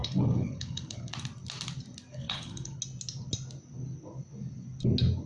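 Cooking oil heating in a hot nonstick pan, crackling with scattered sharp pops and ticks over a low steady hum. A dull thump comes about five seconds in.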